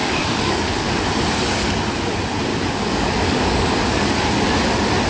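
Steady rush of water pumped over a surf-simulator wave ride, a sheet of churning white water running the whole time.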